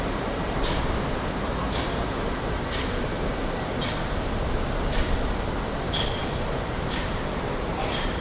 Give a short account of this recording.
Recorded at the entrance to the Center Of Advanced Technologies at the UAM campus. The place is not busy at all. Just a few people pass by and enter the building. Fright train passing in the background. Someone hitting something monotonously. Sounds like a big metalic arm of a clock. (sony d50)